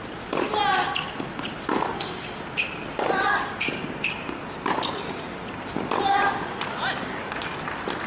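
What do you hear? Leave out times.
Tennis rally.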